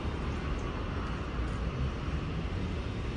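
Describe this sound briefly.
Steady city street noise: a continuous low rumble of road traffic.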